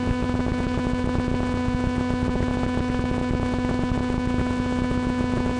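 Steady electrical hum from a webcam microphone, with crackling static throughout and one sharp click a little before the end.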